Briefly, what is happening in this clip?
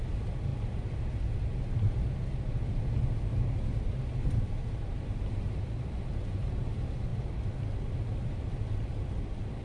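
Steady low rumble of a car driving at highway speed on a wet road, heard from inside the cabin.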